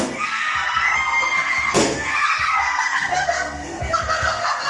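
Two balloons bursting, one right at the start and a louder one about two seconds in, over a group of people shrieking and laughing.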